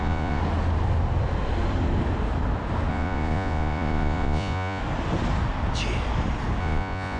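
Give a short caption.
Steady road traffic noise from passing cars and buses on a busy road.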